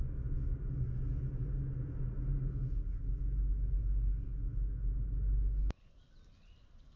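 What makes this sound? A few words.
vehicle engine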